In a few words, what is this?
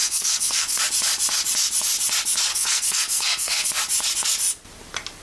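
air blower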